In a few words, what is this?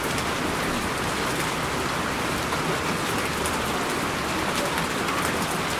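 rain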